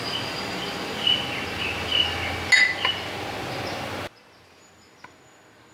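A metal spoon clinks sharply once against a ceramic bowl, with a smaller clink just after, over faint room noise that cuts off abruptly a little over three and a half seconds in.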